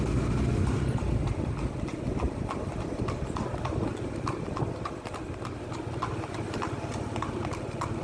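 A Thoroughbred horse's hooves clip-clopping on a paved road in a steady rhythm of about two to three strikes a second. Under them runs the low, steady rumble of the following motorcycle's engine.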